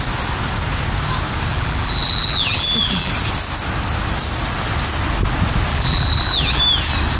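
Long-eared owl young giving its high, squeaky begging call, a held whistle that then dips and rises again, twice about four seconds apart. A single sharp low thump comes about three quarters of the way through, over a steady low rumble.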